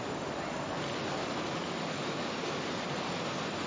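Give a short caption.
Steady background noise.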